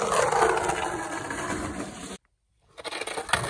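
Rough rustling handling noise, cut off abruptly to silence about two seconds in; then skateboard wheels rolling on the concrete of an empty pool bowl, with a sharp click near the end.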